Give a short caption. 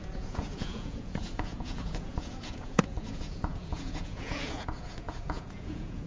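Pencil writing on paper, close to the microphone: a steady stream of short, irregular scratching strokes.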